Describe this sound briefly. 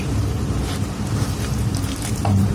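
Hand squishing and kneading chicken pieces through a wet batter of egg, flour and spices in a bowl.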